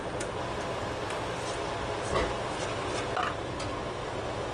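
Three short knocks and clinks of kitchen items being handled on the countertop and cutting board, the loudest about halfway through, over a steady room hum.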